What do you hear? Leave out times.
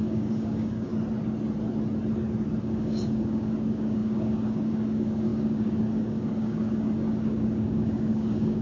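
Steady low hum at one constant pitch, with a few faint soft taps.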